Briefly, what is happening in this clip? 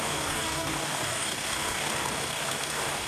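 Diesel engine of a 2015 Kenworth T680 semi truck idling steadily, with a steady whine over the idle.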